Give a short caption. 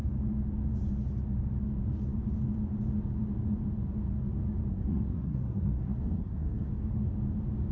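Cabin sound of a BMW M550d xDrive on the move.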